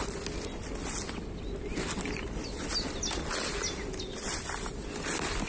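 Footsteps walking through grass, uneven soft crunching strikes, with faint bird chirps in the background.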